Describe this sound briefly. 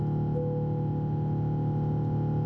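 Air France Boeing 777-200ER's GE90 engines at takeoff thrust, heard inside the cabin behind the wing: a loud, steady drone with several held fan tones.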